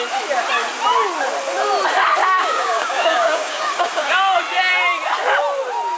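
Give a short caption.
Water rushing down a natural rock waterslide into a pool, under many overlapping voices of people shouting and laughing.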